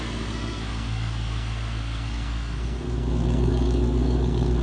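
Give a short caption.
The supercharged 6.4-litre (392) Hemi V8 of a Dodge Challenger idling loud and steady.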